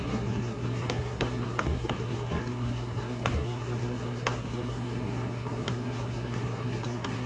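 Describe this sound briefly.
Steel knife blade rubbed back and forth on wet baking soda over a leather pad, a quiet scratchy rubbing with small scattered clicks as the blade is mirror-polished and fine sanding marks worked out.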